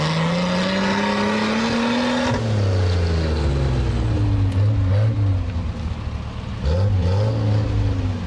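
Off-road vehicle's engine revved hard, its pitch climbing for about three seconds and then dropping back, followed by several shorter blips of the throttle.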